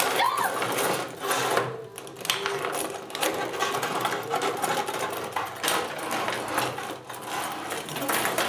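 Rod hockey game in play: metal control rods sliding and twisting in the table, plastic players clacking against the puck and boards in a rapid, uneven clatter.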